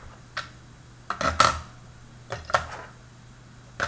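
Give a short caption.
A small precision screwdriver driving screws into the plastic shell of a Scribbler 2 robot: a run of small ticks and scrapes, with several louder sharp knocks as the plastic robot is handled on the wooden table.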